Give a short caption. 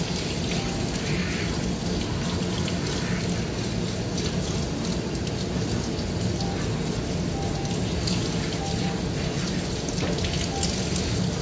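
Water running from a hand shower and splashing in a stainless steel sink as a wet dog is rinsed.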